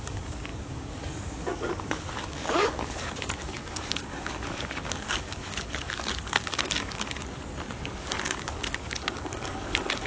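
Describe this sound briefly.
Paper crinkling and rustling with scattered small clicks as a small spiral notebook and pen are handled while the geocache logbook is signed.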